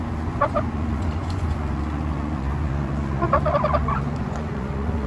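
A hen clucking: two short clucks about half a second in, then a quick run of clucks around three and a half seconds in, over a steady low hum.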